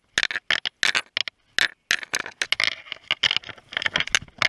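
Mountain bike rattling down a rough, rocky dirt downhill trail: a rapid, irregular string of sharp clicks and knocks as the bike hits bumps and rocks, with trailside brush scraping past.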